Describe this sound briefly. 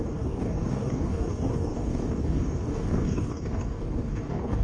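Steady rushing rumble of an ice boat's runners gliding over lake ice, with wind on the microphone.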